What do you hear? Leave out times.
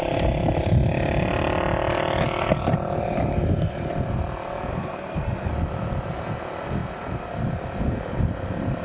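Honda Click 125i scooter's single-cylinder engine running at a steady cruise while riding, with wind buffeting the microphone.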